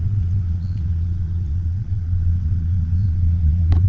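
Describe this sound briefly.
Steady low hum and rumble of a motor.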